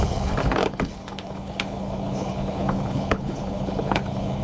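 Sharp knocks and creaks from an old Norcold 1200 RV absorption refrigerator being rocked and pulled out of its wall cabinet, over a steady low hum.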